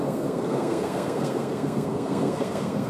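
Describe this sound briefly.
Freight train of flat wagons loaded with concrete sleepers rolling past.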